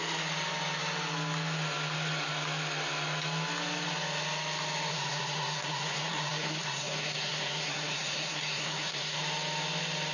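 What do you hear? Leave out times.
Steady motor hum and whine from the FuG 16/17 radio set's rotary converter (Umformer) running.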